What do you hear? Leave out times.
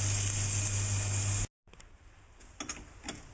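Early-1950s Hercus metal lathe running with a steady hum while a strip of abrasive cloth is held against the spinning aluminium hub, giving a hiss that comes and goes.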